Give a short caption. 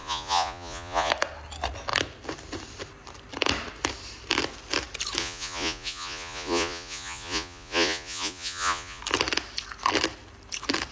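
Hard ice being bitten and chewed.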